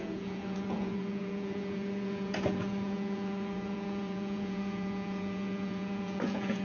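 Motor of a log-splitting machine running with a steady hum, with two brief sharp knocks, one a little before the middle and one near the end.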